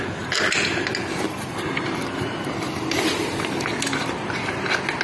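A few light clicks and knocks as a new water pump and its gasket are handled and seated by hand against a Suzuki M15A engine block, over quiet room tone. There are two clicks about half a second in and several more near the end.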